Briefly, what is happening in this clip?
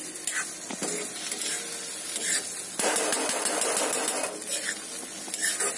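Steel spoon stirring and scraping thick sooji halwa around a hot kadhai, the ghee in it sizzling, with repeated clicks of metal on the pan; the halwa is cooked through and ready.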